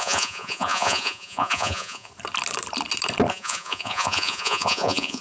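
Close-miked drinking from a glass mug: a run of gulps and swallows with wet liquid sounds, several a second.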